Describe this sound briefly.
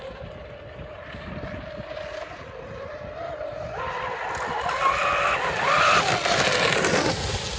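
Twin brushless electric motors of an RC catamaran whining at high speed as the boat blows over. The whine fades.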